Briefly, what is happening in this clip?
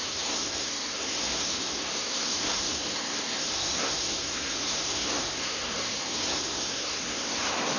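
Electric Kärcher pressure washer running, a steady motor hum under the hiss of its high-pressure spray jet.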